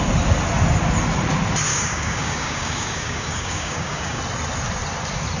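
Lakeside outdoor ambience: a steady low rumble with a few faint bird chirps above it.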